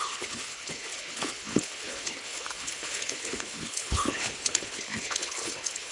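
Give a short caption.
Footsteps on a rocky dirt path.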